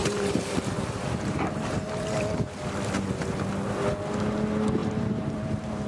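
A boat engine running with a steady drone, under wind buffeting the microphone and the wash of a choppy sea.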